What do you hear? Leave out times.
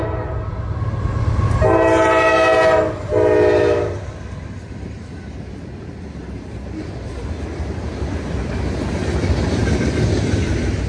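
Norfolk Southern freight train's locomotive air horn sounds three chords.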